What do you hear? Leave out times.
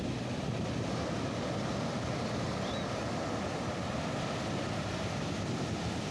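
Small Atlantic Ocean waves breaking and washing up onto a sand beach, making a steady, continuous surf wash.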